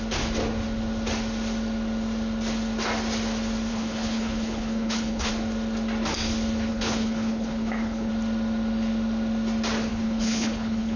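Hydraulic waste press's power unit running with a steady hum, while sacks of industrial waste drop into the steel chamber, landing with about eight irregular thuds.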